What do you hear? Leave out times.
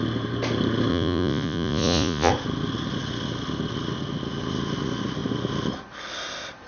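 A person imitating a truck engine with the mouth, a low growling "brrr" held in long breaths.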